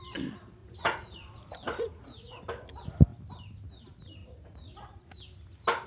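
Chickens clucking, with a steady run of short, high, falling peeps and a few louder calls. A single sharp knock about three seconds in is the loudest sound.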